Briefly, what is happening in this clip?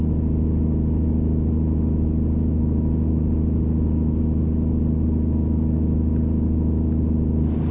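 Straight-piped Peterbilt 389's diesel engine running steadily at highway cruise, a deep drone holding one pitch.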